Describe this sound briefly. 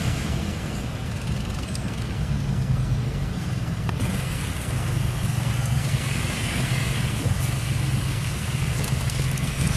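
Car engine and road noise heard from inside the cabin while driving slowly: a steady low hum under a rumbling hiss of tyres on the road surface.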